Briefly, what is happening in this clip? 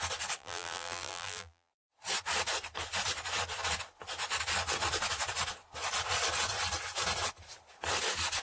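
A dark pencil scratching across sketchbook paper in rapid back-and-forth shading strokes.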